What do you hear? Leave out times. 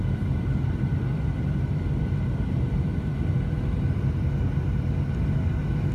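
Jet airliner cabin noise heard beside the wing engine on descent for landing: a steady low rumble of turbofan engine and airflow, with a few faint steady whining tones over it.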